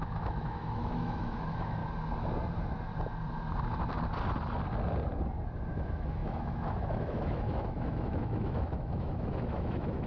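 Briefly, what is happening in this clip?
Noosa Cat catamaran's twin outboard motors running at speed, with the rush of the wake and wind buffeting the microphone.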